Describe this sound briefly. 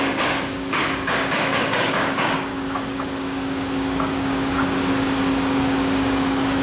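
Construction crane's engine running steadily as it holds a wooden roof truss.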